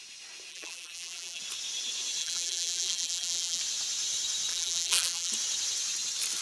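Cicadas buzzing in a loud, high, steady drone that swells over the first couple of seconds and then holds. Two sharp clicks come through it, about five seconds in and again near the end.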